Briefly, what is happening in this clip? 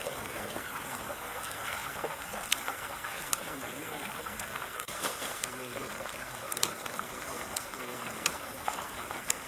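Shallow stream trickling steadily, with many short sharp snaps as crisp water spinach stems are broken by hand.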